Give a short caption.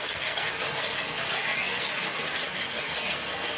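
Homemade electric cement mixer running: its motor and gear drive turn the drum, with sand mortar tumbling inside. The noise is steady throughout.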